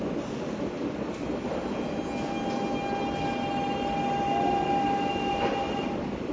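SuperVia Série 2000 electric multiple-unit train running on the rails, heard from inside the car as a steady rolling rumble. A high squeal rises over it about one and a half seconds in, holds for around four seconds, then stops.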